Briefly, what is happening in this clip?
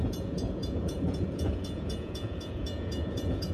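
A train rolling slowly past at a level crossing: a steady low rumble from the carriages and the DSC diesel shunting locomotive.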